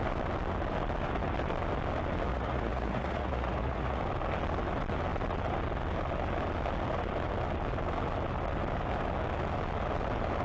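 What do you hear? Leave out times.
Kawasaki KLR dual-sport motorcycle's single-cylinder engine running steadily while riding at road speed, very loud and unchanging on the bike-mounted camera.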